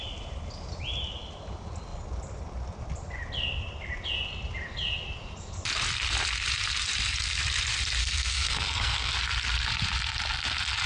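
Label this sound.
frying pan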